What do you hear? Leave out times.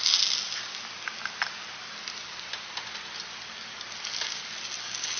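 Skewered meat sizzling on a wire grill grate over a wood fire as sauce is brushed on, with sharp crackles and pops from the burning wood.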